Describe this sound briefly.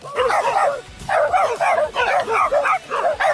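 Several dogs barking at a passer-by, sharp barks following one another almost without a break.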